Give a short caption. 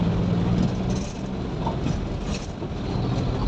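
Engine of a delivery vehicle running steadily, with road noise, heard from inside the cab while driving in slow city traffic.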